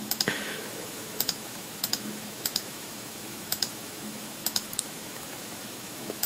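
Computer mouse button clicking about eight times at irregular intervals, each click a quick double tick of press and release, as points of a mask are placed one by one.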